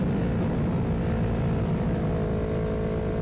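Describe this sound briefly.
Motorcycle engine running under way, its pitch stepping up and dropping back several times as it shifts through the gears.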